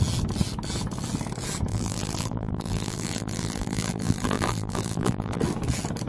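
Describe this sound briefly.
Fishing reel ratcheting in a rapid, continuous run of clicks while a hooked fish is fought on the line.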